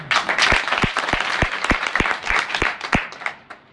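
A small group applauding, with one pair of hands clapping close by at about three claps a second; the applause dies away about three and a half seconds in.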